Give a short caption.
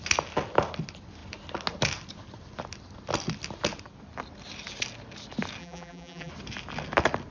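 Teething Maltese puppy chewing and gnawing on a plush elephant toy: irregular soft crunches, crinkles and fabric tearing sounds, coming in clusters with short pauses between them.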